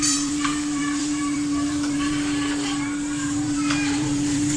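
A steady mid-pitched hum over a hiss, with a few faint high chirps.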